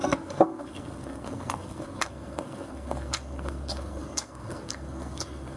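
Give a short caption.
Close-miked biting and chewing of bánh xèo (small crispy rice-flour pancakes) wrapped in leafy greens: irregular sharp crunches and wet mouth clicks.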